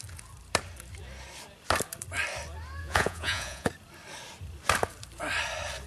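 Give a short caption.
Becker BK9 bowie knife chopping into hard wood.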